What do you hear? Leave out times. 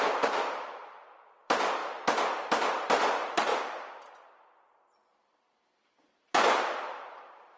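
Smith & Wesson M&P 9mm semi-automatic pistol fired about two dozen times inside an indoor range, each shot sharp with a long echoing decay off the range walls.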